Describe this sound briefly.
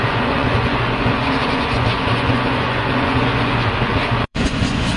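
Steady mechanical noise of machinery at work, with a low hum in the first part.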